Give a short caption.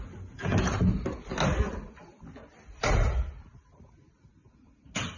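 A door being handled and shut.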